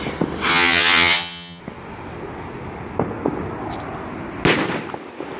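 Fireworks going off: a loud hiss lasting about a second near the start, a few faint pops, then one sharp bang about four and a half seconds in.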